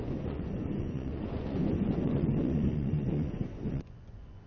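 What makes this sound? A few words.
fire truck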